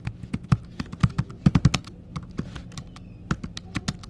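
Typing on a computer keyboard: a quick, irregular run of keystrokes as a few words are entered.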